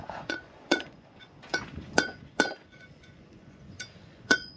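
Hammer striking a metal punch to drive a wheel bearing's outer race (cup) out of a caravan wheel hub: about nine sharp metallic taps at uneven intervals, each ringing briefly.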